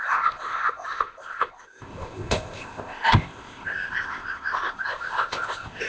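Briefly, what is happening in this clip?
A man laughing.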